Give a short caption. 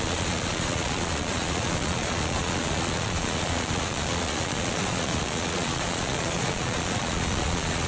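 Waterfall: water falling in a steady, even rush.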